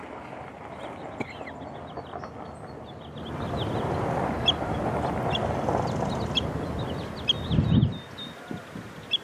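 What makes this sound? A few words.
bird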